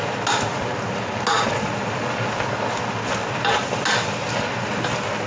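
Wooden spoon stirring leeks and carrots in a stainless steel pot, knocking sharply against the pot five times at uneven intervals, over a steady low hiss.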